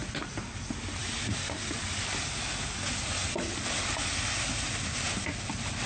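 Granulated sugar pouring from a sack into an aluminium pot: a steady hiss of falling grains that grows louder about a second in, with a few short sharp sounds over it.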